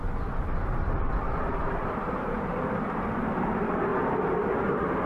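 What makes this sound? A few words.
steam locomotive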